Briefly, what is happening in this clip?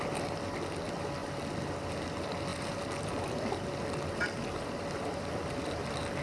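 A plastic bag crinkling as bait paste is squeezed and worked inside it, over a steady mechanical drone with a constant hum.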